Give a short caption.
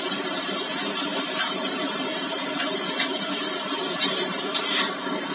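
Tofu and vegetable stir-fry sizzling steadily in a wok, with a metal spatula clicking and scraping against the pan now and then.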